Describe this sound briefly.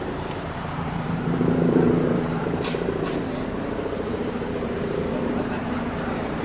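Bell 429 GlobalRanger twin-turbine helicopter on approach.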